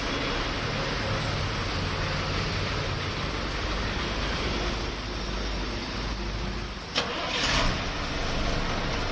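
Diesel bus engine idling steadily, with a short click about six and a half seconds in.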